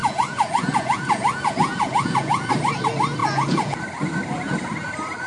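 Vehicle siren in a fast yelp, its pitch sweeping up and down about three times a second over a low rumble; about two-thirds of the way through it becomes much fainter.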